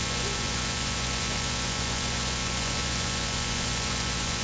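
Steady electrical mains hum under a constant hiss: the background noise of the sound system or recording in a pause between words.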